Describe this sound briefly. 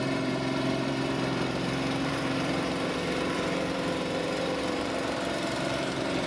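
Diesel farm tractor engine running steadily under heavy load while pulling a plough through mud.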